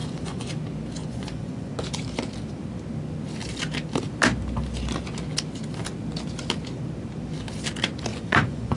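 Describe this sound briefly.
Football trading cards being handled by hand: faint scattered clicks and snaps as cards are flicked through and set down, with about five louder snaps spread through.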